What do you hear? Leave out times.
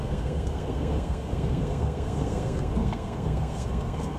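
Passenger train carriage rolling on the rails, heard from inside the coach.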